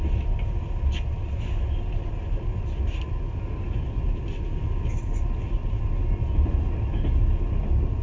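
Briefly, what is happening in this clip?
Passenger train carriage running along the track, heard from inside: a steady low rumble with a faint steady whine above it.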